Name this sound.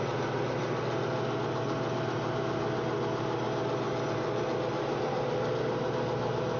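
lathe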